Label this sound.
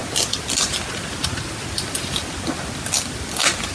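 paper handling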